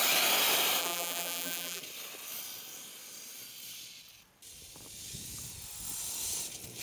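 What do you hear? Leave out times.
HPI Savage Flux RC truck's brushless motor running on a 4S LiPo.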